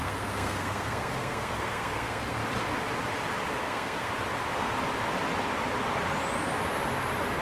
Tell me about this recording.
Soundwalk from one museum (HdG) to the other museum beneath (Staatsgalerie) and back.